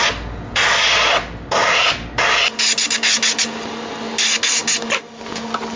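Airbrush hissing in bursts as the trigger is pulled and released, spraying paint onto a wooden lure: four half-second bursts, then from about two and a half seconds in many shorter, quicker ones over a faint steady low hum.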